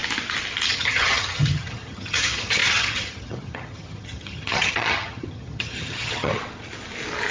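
Paper and foil candy bar wrapper crinkling and rustling in short bursts as it is handled, with a dull thump on the table about one and a half seconds in.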